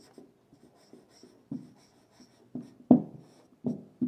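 Marker pen writing on a whiteboard: the felt tip squeaks faintly as it moves, with several short taps of the pen against the board in the second half.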